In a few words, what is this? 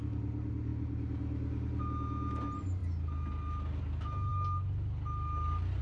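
reversing alarm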